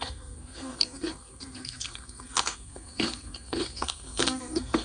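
A person chewing and crunching raw cucumber with chilli paste, with many short irregular mouth clicks.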